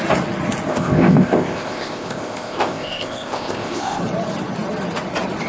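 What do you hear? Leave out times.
Passenger train running over a steel trestle bridge, heard from aboard a carriage: a steady rumble of wheels on rail with irregular clanks and knocks.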